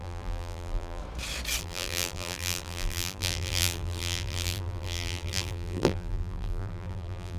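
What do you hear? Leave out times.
Snow brush and ice scraper working over a car's snowy, frosted windows: soft brushing first.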